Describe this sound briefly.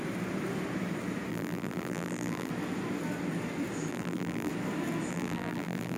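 500 series Shinkansen train moving slowly past the platform.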